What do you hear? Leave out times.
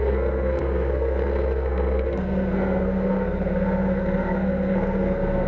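Deutz D 6206 tractor's air-cooled diesel engine running steadily under load while pulling a Welger AP45 small square baler through hay.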